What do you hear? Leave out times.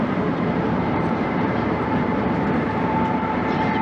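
Boeing 787-9 jet engines running across the airfield: a steady rumble with a high whine that rises slowly in pitch.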